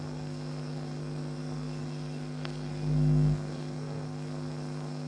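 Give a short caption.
Steady electrical mains hum on the recording.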